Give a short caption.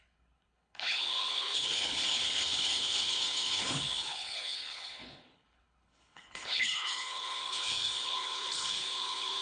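Angle grinder cutting a steel bar: a few light knocks.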